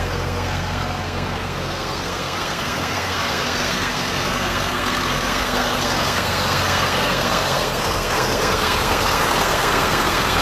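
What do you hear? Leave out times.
YTO EF 804 tractor's diesel engine running steadily as the tractor drives under its own power.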